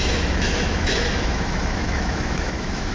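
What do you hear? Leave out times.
Jungheinrich EFG218K three-wheel electric forklift working, its motors giving a steady hum. Several short hissing bursts come at intervals.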